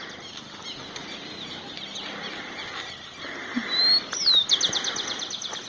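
Wild birds calling: scattered high chirps, a rising whistle about three and a half seconds in, then a rapid high trill of repeated notes near the end, the loudest sound.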